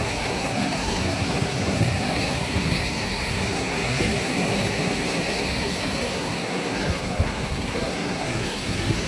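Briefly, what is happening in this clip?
Ocean surf washing steadily onto a sandy beach, with wind buffeting the microphone.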